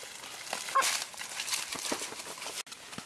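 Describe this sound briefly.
A caught chicken, carried by hand, giving several short squawks and clucks.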